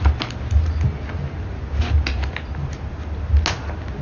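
Scattered light clicks and taps, irregular and quiet, from hands fiddling with a small object on a cloth-covered table. The sharpest click comes near the end, over a low steady room hum.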